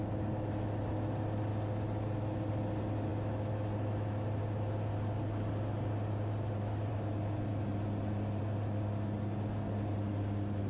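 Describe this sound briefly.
Aeroprakt A-22 Foxbat's engine and propeller running at a steady power setting in flight, heard from inside the cockpit as a constant low hum.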